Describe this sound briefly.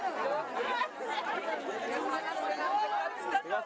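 A woman speaking into a microphone over a PA, with several other voices chattering at the same time.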